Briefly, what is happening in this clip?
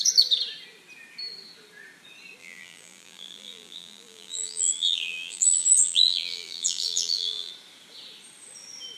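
Birds singing and calling.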